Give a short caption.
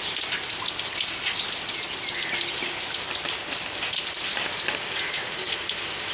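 Steady rain falling on wet paving and puddles, with many sharp drips and drops ticking close by.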